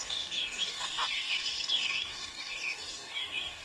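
Several songbirds singing at once: many short, overlapping chirps and whistles.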